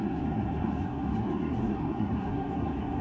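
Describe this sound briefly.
Steady in-cabin noise of a Boeing 737-800's CFM56-7B turbofan engines in flight: an even drone with a strong low hum and several steady higher tones.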